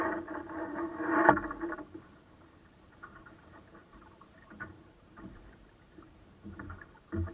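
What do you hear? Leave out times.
Sailboat under way.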